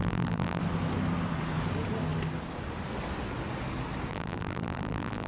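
Steady low engine hum of passing boats over wind on the microphone and the wash of water. About two and a half seconds in, the level dips slightly and the hum changes pitch.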